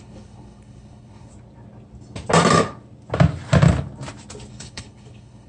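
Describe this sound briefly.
Paper towel rustling against a whole raw fish as it is patted dry, with scattered light clicks.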